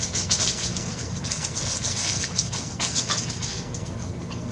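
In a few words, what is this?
plastic wrap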